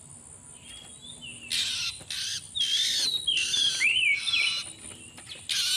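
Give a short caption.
Oriental magpie-robin (kacer) singing: quick, varied whistled phrases mixed with harsher rasping notes, in four bouts separated by short pauses.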